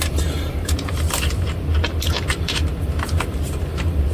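Light clicks, taps and rattles of tools being handled while a drill is fitted with a Velcro polishing pad, over a steady low hum.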